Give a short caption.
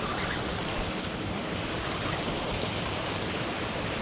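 Steady rushing spray of a pond's fountain aerator.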